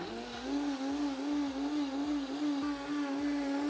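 Countertop blender running at full speed, liquefying celery stalks and mint leaves in water. The motor's pitch climbs over the first half second, then holds steady with a slight waver.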